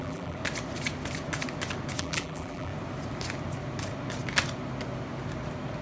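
A tarot deck being shuffled by hand: a scatter of short, irregular card clicks and snaps, one a little sharper about four and a half seconds in.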